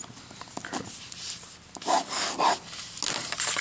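Pen scratching on paper as the answer is written out and circled, with a couple of short, louder strokes, then a sharp click a little after three seconds in.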